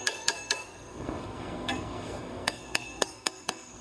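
Small hammer tapping the steel circlip on the nose of a 1970 Porsche 911E crankshaft to seat it all the way around. These are light, ringing metallic taps: four quick taps at the start, a single one near the middle, then five more in a quick run.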